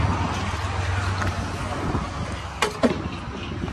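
Low, steady hum of a nearby vehicle's engine, fading away, with two sharp knocks close together about three seconds in as the wooden sewing-machine cabinet is handled.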